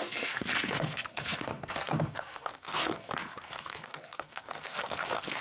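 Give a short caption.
Foil baseball card pack wrappers crinkling and tearing as packs are ripped open by hand.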